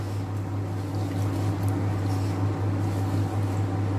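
Steady low hum with a faint, even hiss from a gas burner under a pot of rice simmering in foamy water.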